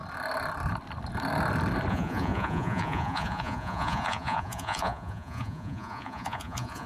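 Bicycle rolling over a gravel drive: a steady rumble of tyres on gravel, with scattered clicks and rattles from the bike and a sharp clack about four and a half seconds in.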